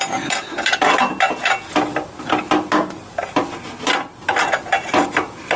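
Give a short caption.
Wrench clinking and clicking against a newly fitted oxygen sensor and the surrounding exhaust hardware as the sensor is snugged down. The metallic taps and scrapes are irregular.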